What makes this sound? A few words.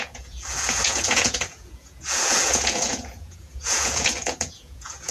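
peanuts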